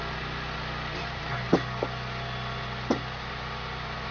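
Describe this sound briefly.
Wolfe Ridge 28 Pro log splitter's small gas engine running steadily, with a handful of sharp knocks and cracks scattered through as split firewood is pushed off and handled on the steel table.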